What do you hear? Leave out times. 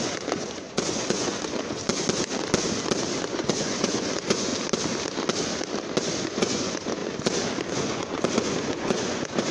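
Aerial fireworks display.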